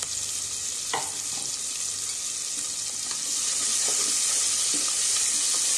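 Chopped onion sizzling in hot oil in a metal pressure cooker, stirred with a spatula that knocks against the pot a few times. The sizzle gets louder about three and a half seconds in.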